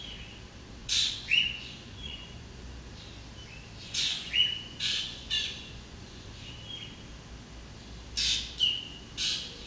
No., Fuqun Street, Xiangshan District, Hsinchu City, Taiwan - Summer Sunrise
At daybreak, birds call from various distances away, within the Fuqun Gardens community. Recorded from the front porch. Stereo mics (Audiotalaia-Primo ECM 172), recorded via Olympus LS-10.